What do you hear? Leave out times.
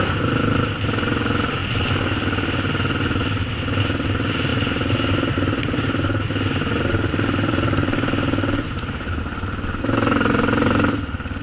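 Yamaha TT350's air-cooled single-cylinder four-stroke engine running as the dirt bike is ridden along a trail, the throttle easing and opening.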